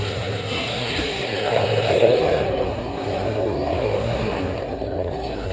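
Muffled rustling and rumbling from a body-worn action camera rubbing and jostling against its wearer's gear as he moves. It gets a little louder from about one and a half seconds in.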